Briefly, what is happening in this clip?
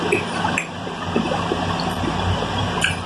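Close-up chewing of Doritos crumbs: irregular small mouth clicks and crunches over a steady low hum.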